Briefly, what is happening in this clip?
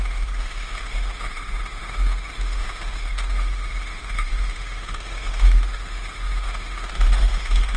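Baja mini bike's small single-cylinder engine running while riding over rough grass, its pitch rising and falling with the throttle.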